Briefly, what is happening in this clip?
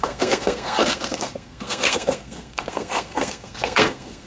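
Cards and their packaging handled by hand on a table: scattered light clicks and taps with short crinkling rustles.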